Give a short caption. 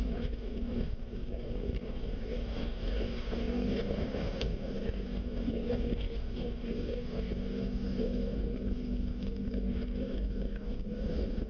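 Nissan Patrol Y61 off-roader driving slowly along a rough gravel track, heard from inside the cabin: a steady engine drone whose pitch drifts slightly up and down, over tyre and road rumble.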